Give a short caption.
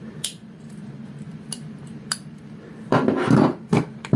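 Hard plastic chair casters being handled and fitted.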